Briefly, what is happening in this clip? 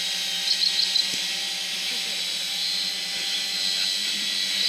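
Electric motors and propellers of a scratch-built quadcopter hovering: a steady whirring hum whose pitch wavers as the motor speeds keep adjusting. A few short high chirps sound over it.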